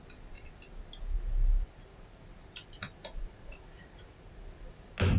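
Small clicks and ticks of tweezers and fingers handling the small parts of an iPhone 6s display assembly, with a dull bump between a half and one and a half seconds in and one louder sharp knock near the end.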